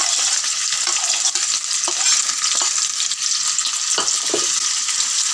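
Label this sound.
frying onions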